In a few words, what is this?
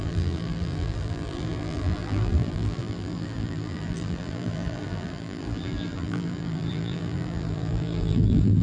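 vehicle engine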